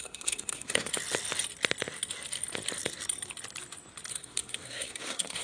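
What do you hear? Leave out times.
Spinning reel clicking and rattling in irregular sharp ticks as line is wound in on a hooked fish.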